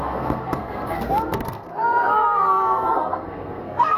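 A handheld compact camera is knocked about and dropped onto a plate of food. A few sharp knocks and handling clatter come on the microphone in the first second and a half, the last the loudest. Then a girl lets out a long high cry over the canteen chatter.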